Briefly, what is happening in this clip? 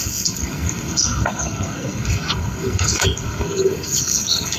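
Birds chirping faintly in the background, with occasional handling noises: a few sharp clicks and knocks and some rustling as muddy plastic toys are moved about in a plastic basket.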